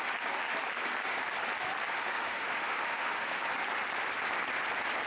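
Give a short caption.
An audience applauding with steady, dense clapping after a concert band piece has ended.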